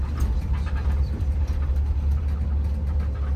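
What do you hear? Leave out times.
Shuttle bus driving: a steady low engine and road rumble.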